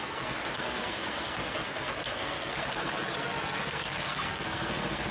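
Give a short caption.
Small engine of a miniature Peterbilt 379 semi-truck replica running as it drives and pulls a small flatbed trailer.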